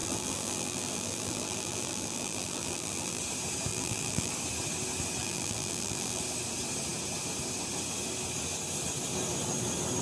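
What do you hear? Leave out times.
Belt-driven cotton-cleaning machine running steadily, its toothed drums stripping cotton from the boll husks: a constant loud mechanical din with a hiss, even throughout.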